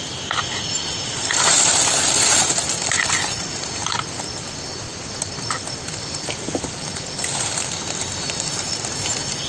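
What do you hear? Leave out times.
A spoon clinking and scraping in a metal mess tin as someone eats, in sharp scattered clicks, over a steady chirring of crickets and other night insects.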